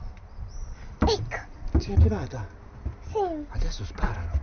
in the tunnel with Caterina